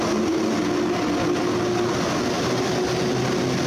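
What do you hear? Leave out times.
Loco-hauled passenger train carriages rolling past on the rails behind an EP07 electric locomotive: a steady, loud rumble of wheels on track.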